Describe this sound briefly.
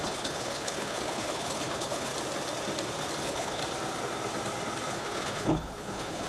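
Old horizontal milling machine running, its electric motor and hydraulic pumps giving a steady mechanical whir with several steady tones. The hydraulic table does not move, jammed by plungers stuck in the valve block.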